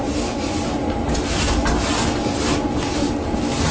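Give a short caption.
Woven rag rug being tugged in short pulls under a door across a tile floor by a cat reaching from the other side: a string of rubbing, scraping swishes with a few sharp knocks.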